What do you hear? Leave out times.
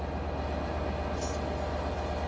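Diesel multiple unit engines running steadily with a deep hum as a two-car diesel unit draws into the platform.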